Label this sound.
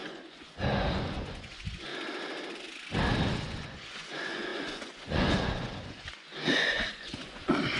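breathing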